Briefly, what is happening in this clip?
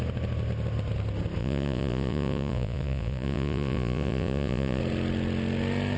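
Aprilia Tuono Factory motorcycle engine under hard riding. Its note climbs under acceleration and drops at each gear change or roll-off, about a dozen times, over a steady rush of noise.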